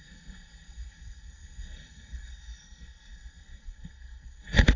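Trick scooter's wheels rolling on a concrete driveway with a steady low rumble, then near the end a loud clack as the scooter comes down hard on the concrete during a bar spin attempt.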